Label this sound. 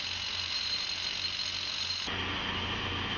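power drill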